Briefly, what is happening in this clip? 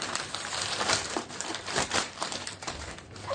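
Brown kraft-paper mailer being torn open and crumpled by hand: a steady, irregular run of paper crinkles and rips.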